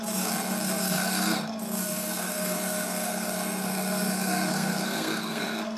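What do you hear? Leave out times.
Wood lathe running with a steady hum while a hand-held turning tool scrapes into the spinning wood, the rasping cut broken by brief gaps as the tool lifts off.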